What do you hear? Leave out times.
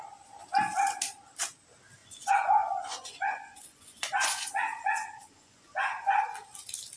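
Scissors snipping through sheets of coloured paper in quick sharp clicks, mixed with many short high-pitched squeaks that come in quick runs throughout.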